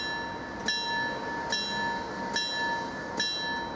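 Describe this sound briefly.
Level-crossing warning bell ringing with even, rapid strokes over a steady ringing tone while the crossing barriers come down.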